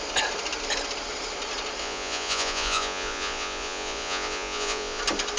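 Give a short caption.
Vehicle engine running steadily, heard from inside the vehicle on the move, with scattered rattles and knocks.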